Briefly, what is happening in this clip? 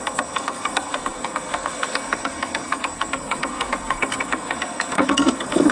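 Antique Kienzle German mantel clock's pendulum movement ticking steadily and rapidly.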